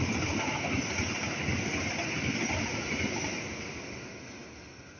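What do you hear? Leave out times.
Passenger coaches of the Argo Bromo Anggrek express train rolling past at speed.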